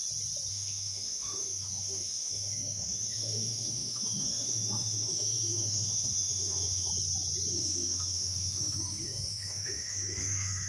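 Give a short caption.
Steady, high-pitched insect drone from a chorus of cicadas or crickets, with a small stream trickling over pebbles faintly underneath.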